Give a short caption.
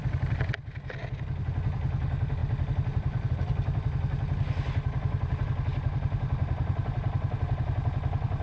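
ATV (quad) engine running steadily and loud.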